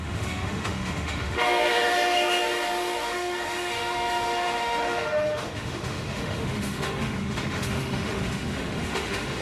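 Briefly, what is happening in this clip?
Freight train passing close by. Its locomotive horn gives a short blast.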